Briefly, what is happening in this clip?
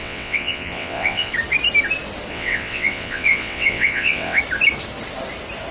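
Yellow-vented bulbul singing.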